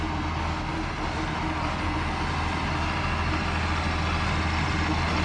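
A tractor's diesel engine running steadily as it spreads chopped grass on the silage pile, growing slightly louder.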